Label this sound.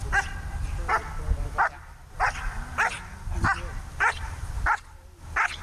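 dog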